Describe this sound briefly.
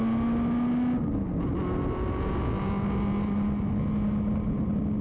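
Formula Junior single-seater race car's engine heard onboard under hard acceleration.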